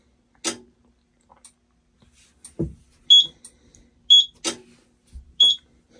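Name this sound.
fire alarm panel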